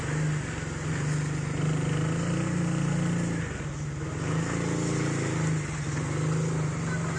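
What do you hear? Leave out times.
Small car engine idling steadily.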